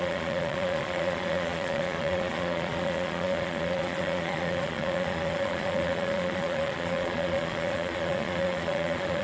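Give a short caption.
Jet airliner cabin noise: the engines running at low power and the cabin air system, a steady whine over an even rumble, heard from inside the cabin while the plane taxis on the runway before take-off.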